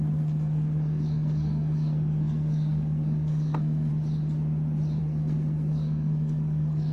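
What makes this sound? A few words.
hum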